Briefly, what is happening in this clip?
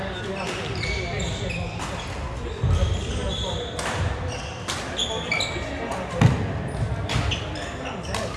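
Badminton rally on a wooden hall floor.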